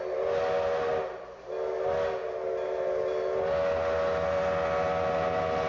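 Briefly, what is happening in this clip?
Chime steam whistle of ex-Grand Trunk Western 2-8-2 Mikado steam locomotive 4070 sounding a chord of several notes: a few short blasts.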